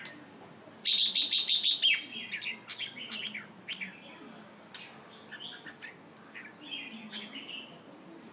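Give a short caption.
Red-whiskered bulbul singing: short chirpy notes.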